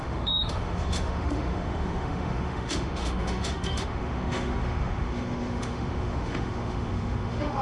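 Gas pump dispensing E85 into a motorhome's tank, a steady low rush of fuel flowing through the hose and nozzle. A short beep from the pump's keypad sounds about half a second in, and a few light clicks follow a few seconds later.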